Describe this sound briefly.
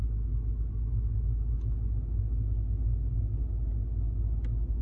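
Steady low rumble of a Mercedes-Benz car driving slowly on a snow-covered road, engine and tyre noise heard from inside the cabin, with a few faint clicks.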